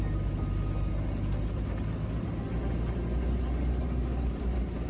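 Maruti Gypsy 4x4 driving off-road in four-wheel drive: the engine running with a steady low drone and a haze of road noise.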